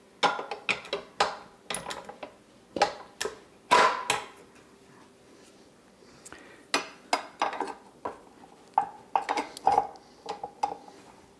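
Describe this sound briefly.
A glass mixing bowl knocking and clinking against a stand mixer's metal bowl clamp and paddle as it is set in place and twisted to lock. The knocks come irregularly.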